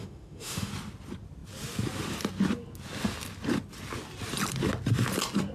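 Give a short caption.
Hands squeezing and kneading slime.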